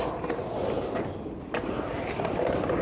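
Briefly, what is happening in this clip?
Skateboard wheels rolling on a concrete bowl, growing louder.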